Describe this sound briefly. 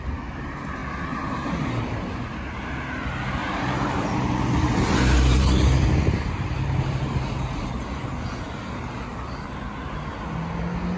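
Road traffic on a main road.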